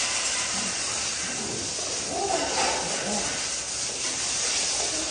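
Dogs in kennel runs whining, short rising-and-falling cries about half a second in, around two and a half seconds in and again near the end, over a steady background hiss.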